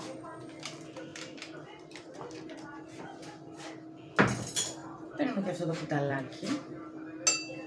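Metal cutlery clinking and rattling as a teaspoon is pulled from a cup of utensils, with a loud clatter about halfway through and a sharp, ringing metal clink near the end.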